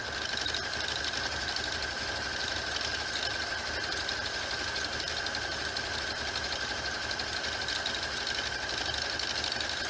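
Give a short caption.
Computerized sewing machine running steadily at speed, stitching an appliqué stitch around a fabric appliqué, its motor giving a steady high whine.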